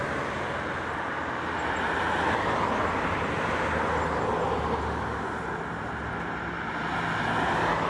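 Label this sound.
tram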